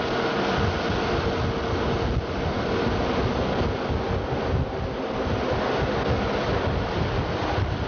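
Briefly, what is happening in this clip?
Boat engine running under way, a steady hum under heavy wind noise on the microphone.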